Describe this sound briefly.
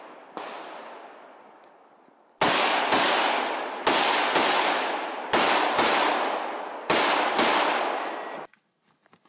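Rifle gunfire.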